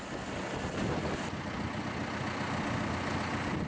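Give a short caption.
2013 John Deere 5085E tractor's four-cylinder turbocharged diesel engine running steadily.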